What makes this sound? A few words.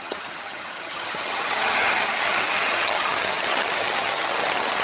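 tram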